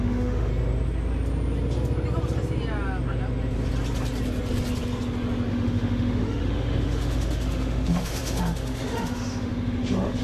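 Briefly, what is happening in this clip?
City bus running, heard from inside the passenger cabin: a steady engine hum whose pitch steps up and down as the bus changes speed, over constant road noise.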